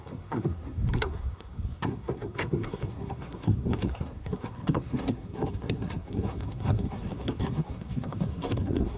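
Close handling noise: a hand rubbing and knocking against the plastic trunk trim while turning a plastic screw fastener by hand, with irregular small clicks and scrapes over a low rustle.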